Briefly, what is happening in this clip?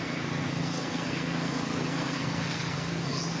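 Outdoor ambience: a steady low hum under a light wash of background noise.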